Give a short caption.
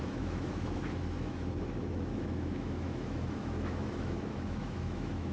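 Wind buffeting the microphone in a steady, fluttering rumble aboard a sailing yacht under way, over the wash of the sea.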